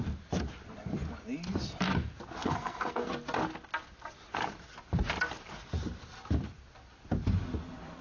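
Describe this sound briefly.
Irregular wooden knocks, clacks and thuds as pine 2x4 boards are set down and shifted on a plywood deck, with footsteps on the plywood.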